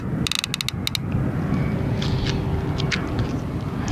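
Fishing reel clicking in a quick run of bursts during the first second as the line is tightened after the cast. After that only a few scattered clicks sound over a steady low background rumble.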